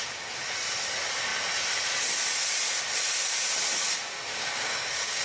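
Stick welding: an electrode arc burning against a steel beam, a steady crackling hiss with a few brief dips in level.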